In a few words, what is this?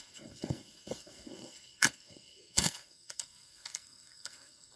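strikes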